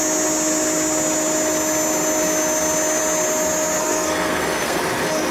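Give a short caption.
Blue Elephant 1530 ATC CNC router milling an aluminium sheet with a small end mill under coolant: a steady high whine over cutting noise.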